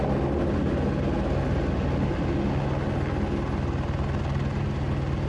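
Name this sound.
helicopter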